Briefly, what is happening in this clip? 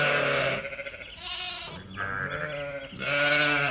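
Zwartbles sheep, ewes and lambs, bleating one call after another with short gaps between. Each call is a wavering, quavering bleat.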